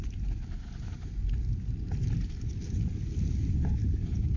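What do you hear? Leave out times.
Mountain bike riding down a rough trail, heard from a chest-mounted action camera: a steady low rumble of tyres and wind on the microphone, with scattered small clicks and rattles.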